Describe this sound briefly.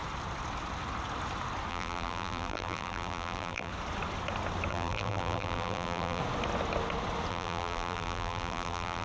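Brook water running steadily over a small waterfall.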